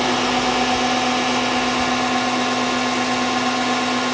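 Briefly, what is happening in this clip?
Blanchard 16-inch rotary surface grinder running: a steady motor and spindle hum with a strong low tone and several fainter tones over a hiss.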